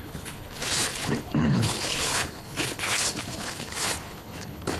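Wrapping paper being torn and crumpled off a gift box, in several short rustling bursts, with a brief low voiced hum about one and a half seconds in.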